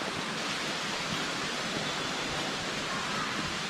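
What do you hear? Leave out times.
Steady outdoor bush ambience: an even hiss.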